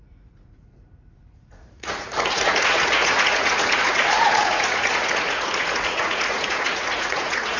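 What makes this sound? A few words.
applause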